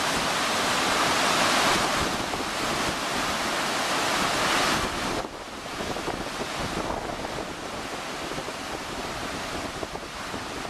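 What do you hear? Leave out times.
Turbulent floodwater rushing through a swollen river, a steady loud wash of water noise.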